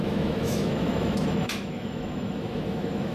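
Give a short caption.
Interior running noise of a VR Sm4 electric multiple unit rolling along the track: a steady rumble with a hum.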